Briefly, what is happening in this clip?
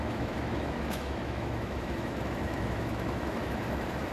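Two Class 37 diesel locomotives, each with an English Electric V12 engine, running as they haul a scrap train past with a steady low drone.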